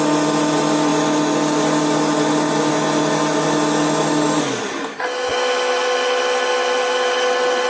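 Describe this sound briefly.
Boxford metal lathe running steadily while cutting a bronze valve guide, a steady machine whine with several fixed tones.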